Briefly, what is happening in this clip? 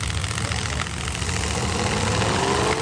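Demolition derby pickup truck engines running and revving hard, the pitch rising and falling as the trucks push against each other.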